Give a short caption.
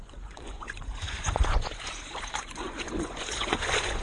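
Water sloshing and splashing against a surfboard paddled at sea, close to the microphone, in a steady irregular wash.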